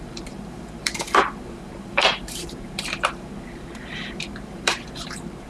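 Panini Prizm basketball cards snapping and clicking against each other as a stack is flipped through by hand. There is a handful of short, sharp snaps, the two loudest about a second and a half and a little over two seconds in.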